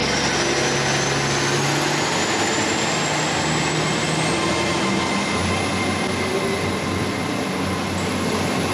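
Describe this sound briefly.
CrossCountry HST Class 43 power car 43 304 pulling away under power, its MTU 16V4000 diesel engine working hard with a steady low drone.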